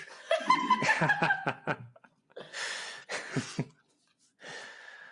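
People laughing: a voiced laugh for the first couple of seconds, then a few short breathy laughs trailing off.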